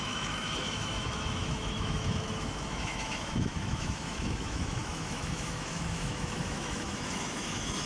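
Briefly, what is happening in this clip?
Machinery running steadily, with a few short clunks.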